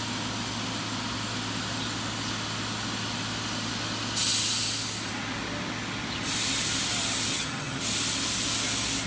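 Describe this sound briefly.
City background noise.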